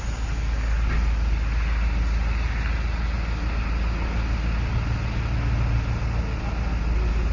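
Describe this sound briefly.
City street traffic noise: a steady low rumble under an even background hiss.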